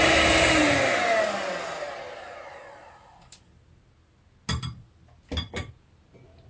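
Electric hand mixer whirring as its beaters whip an egg-and-sugar batter, then switched off, its pitch falling as it winds down to a stop over about two seconds. A few light knocks follow, two of them close together, as the mixer is put down.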